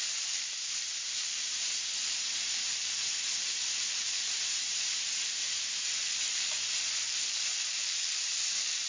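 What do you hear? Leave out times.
Thinly sliced pork sizzling in a hot nonstick frying pan as it is stirred with chopsticks: a steady high frying hiss with a few light taps.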